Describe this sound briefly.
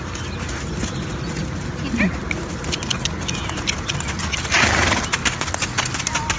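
Hoofbeats of a ridden horse moving over sand arena footing.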